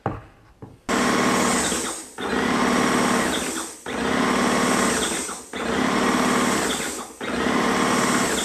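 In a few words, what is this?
paint sprayer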